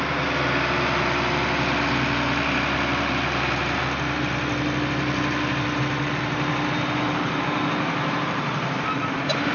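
Åkerman H10 tracked excavator's diesel engine running steadily while the hydraulic boom carrying a breaker hammer is moved. Near the end a few sharp metallic clanks come in as the tracks start moving.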